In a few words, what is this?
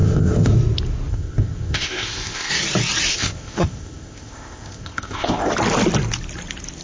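canoe paddle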